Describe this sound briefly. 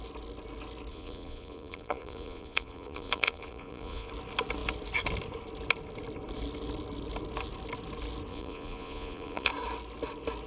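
Mountain bike rattling over a dirt jump track, with many sharp knocks and clatters from the frame and drivetrain on the bumps, over a low rumble of wind on the microphone.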